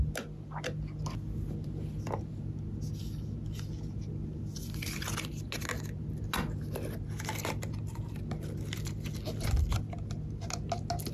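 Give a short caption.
Hands working glossy, glittery slime, squeezing it out of small plastic bottles and pressing it in a tray.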